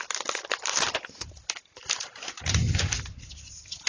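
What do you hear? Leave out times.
Cardboard and paper mailer packaging of a vinyl LP being opened by hand: continuous irregular rustling, crinkling and tearing, with a few dull low bumps as the package is shifted about.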